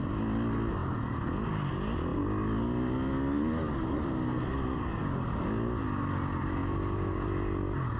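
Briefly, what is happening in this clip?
KTM 350 SX-F's single-cylinder four-stroke motocross engine being ridden hard, revving up and falling back over and over.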